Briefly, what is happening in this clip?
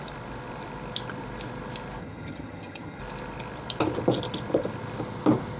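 Small metal parts of a vintage ignition key switch clicking and clinking as it is handled and fitted together by hand.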